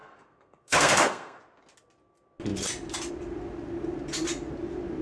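A short burst of automatic fire from a PM-63 RAK 9×18 mm submachine gun about a second in, several shots fired in quick succession, with a brief echo after it. After a pause, quieter clicks sound over a low hum.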